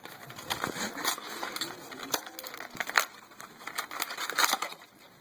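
Plastic and foil packaging crinkling and crackling as a trading-card box and its booster packs are torn open, in irregular crackles and rustles.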